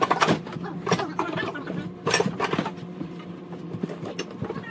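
Knocks and clatter of household belongings being handled and carried by movers, the sharpest knock about two seconds in, over a steady low hum.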